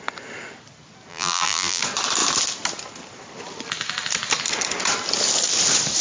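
Airsoft electric rifles firing full-auto bursts: a fast mechanical clatter of rapid clicks that starts about one and a half seconds in and comes again in the second half.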